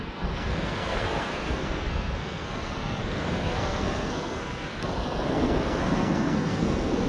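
Ocean surf washing onto the beach, with wind buffeting the microphone; a short click sounds just after the start.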